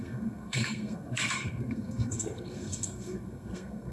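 Typing on a computer keyboard: faint key clicks, two sharper ones about a second and one and a half seconds in, then a run of lighter taps.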